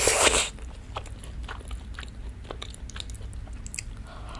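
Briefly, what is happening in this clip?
Close-miked chewing and wet mouth sounds of a person eating creamy rose-sauce shrimp spaghetti.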